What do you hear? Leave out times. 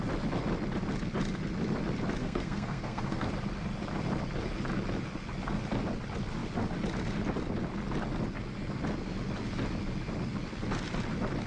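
Wind rushing over the microphone of a camera riding on a mountain bike, with the bike's tyres rolling and the frame rattling and knocking over a rough dirt trail.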